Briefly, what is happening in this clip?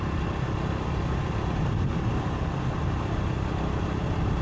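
Motorbike riding on a road: steady engine and road noise under a heavy, low wind rumble on the microphone.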